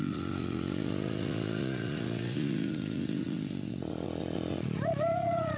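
Small orange pit bike's engine running under the rider, its pitch rising and falling as the throttle is opened and eased off, with a higher rev about four seconds in.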